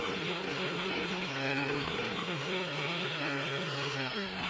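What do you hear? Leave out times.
Electric motor and propeller of a Bixler-style foam RC plane, heard from its onboard camera.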